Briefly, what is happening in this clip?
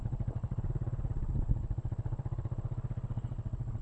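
Dual-sport motorcycle engine from the rider's own bike, heard through a helmet camera.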